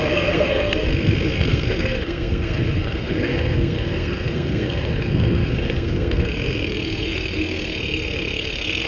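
Mountain bike rolling over concrete pavement, heard through a chest-mounted camera: a steady low rumble of tyre and wind noise with faint drivetrain rattle.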